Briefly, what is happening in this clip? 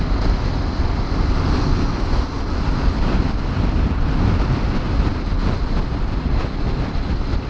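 Steady wind rush and road rumble on the microphone of a Honda Forza 350 scooter moving at speed, with no clear engine note standing out.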